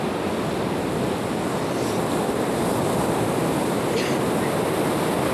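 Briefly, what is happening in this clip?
Ocean surf washing onto a beach: a steady rushing wash that swells and eases slightly, with a few faint brief high sounds.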